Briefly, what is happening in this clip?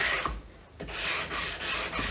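Hand sanding a timber frame rail with sandpaper wrapped around a sanding block: rasping back-and-forth strokes of abrasive paper on wood.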